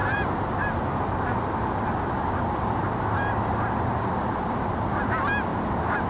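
Geese honking: short calls scattered through, with a quick cluster of several calls about five seconds in, over a steady background hiss.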